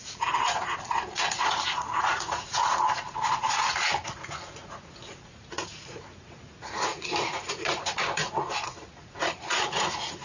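Stiff corrugated cardboard pieces being handled and pushed together by hand: irregular rustling and scraping in two stretches, with a sharp tap about three and a half seconds in and another near the end.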